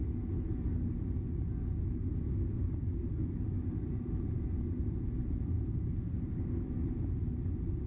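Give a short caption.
Cabin noise of a Boeing 777-300ER heard from a window seat over the wing: a loud, steady low rumble of airflow and its GE90 engines.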